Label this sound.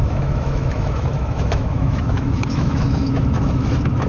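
car interior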